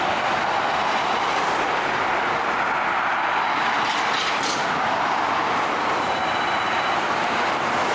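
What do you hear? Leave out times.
Continuous road traffic noise from lorries, vans and cars passing on a busy trunk road, mostly tyre and engine noise from the heavy goods vehicles.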